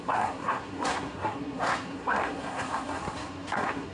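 Boiled chickpeas dusted with cornflour being tossed in a steel bowl to coat them, rattling and swishing against the metal about two to three times a second, once with each shake of the bowl.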